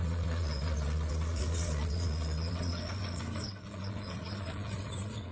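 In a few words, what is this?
bulldozer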